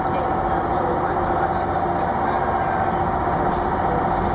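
South Australian Railways Red Hen diesel railcar running, heard from inside the passenger cabin: a steady engine drone as it moves along the track.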